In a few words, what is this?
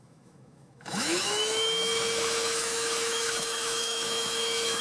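vacuum cleaner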